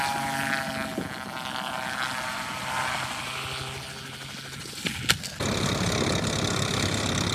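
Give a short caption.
Gyrocopter's engine and propeller running.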